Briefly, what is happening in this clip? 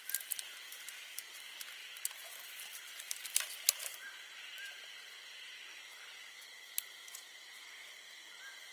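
Steady night chorus of insects such as crickets.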